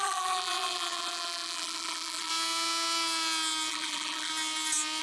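Dremel rotary tool with a sanding drum running at high speed, a steady whine that sags slightly in pitch as it grinds down the plastic lip left from a cut-off mounting tab on the back of a car badge.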